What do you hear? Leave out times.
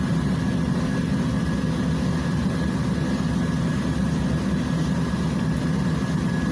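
Volgabus 5270G2 city bus's Yuchai CNG engine idling steadily while the bus stands in traffic, heard from inside the passenger cabin as a low, even hum with a thin steady whine above it.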